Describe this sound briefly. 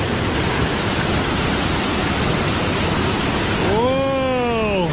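Small waterfall plunging into a rock pool, a steady, loud rush of falling water.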